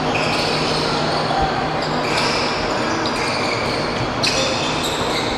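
Indoor basketball game on a hardwood court: sneakers squeaking in short high chirps over the noise of play, with the ball bouncing and a sharp knock near the end, in a large gym.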